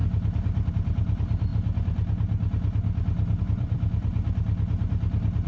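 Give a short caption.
Motorcycle engine running steadily, heard close up, with an even firing rhythm and no change in pitch.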